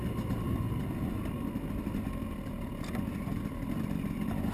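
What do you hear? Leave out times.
Dirt bike engine under way on a rough trail, its revs rising and falling as the rider works the throttle, with occasional knocks.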